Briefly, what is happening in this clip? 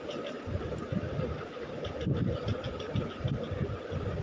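Handling noise from a beaded metal choker necklace being moved about on a cloth.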